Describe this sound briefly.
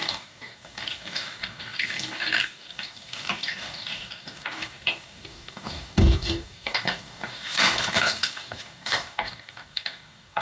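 Water poured from a pouch into a Barocook flameless cooker's plastic container onto its heating pack, with rustling of the pouch and light clicks of plastic.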